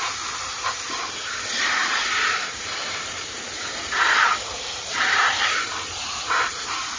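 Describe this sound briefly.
Water jetting from a hose spray nozzle onto muddy plastic toy trucks: a steady hiss of spray.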